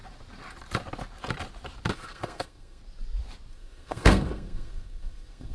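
Boxed filters being handled and pulled off a metal parts shelf: a run of knocks and scrapes, with one louder thump a little past three and a half seconds in.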